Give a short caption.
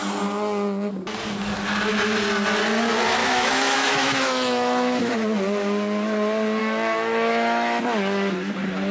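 Peugeot 106 competition car's engine revving hard and dropping back repeatedly as it is driven flat out through gear changes and tight turns, with tyres squealing at times. The sound breaks off abruptly several times and picks up again at a different pitch.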